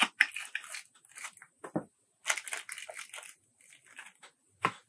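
Plastic lure packaging crinkling and crackling in the hands, with irregular sharp clicks and crunches, a cluster about two and a half seconds in and one louder snap near the end.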